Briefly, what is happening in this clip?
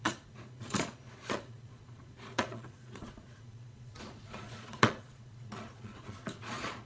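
Irregular light clicks and taps of plastic toy parts being handled and fitted onto an Orbeez jewelry-maker stand.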